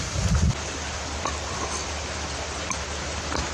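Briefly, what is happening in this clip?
Cleaver chopping skinned snake meat on a round wooden cutting board.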